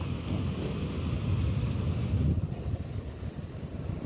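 Street ambience: wind rumbling on the microphone and a car driving slowly along the street, with a brief higher hiss near the end.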